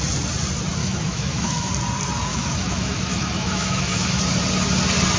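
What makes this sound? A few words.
vehicle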